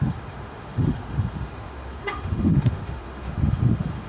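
Outdoor wind buffeting the microphone in uneven low gusts, with one short car-horn toot a little over two seconds in.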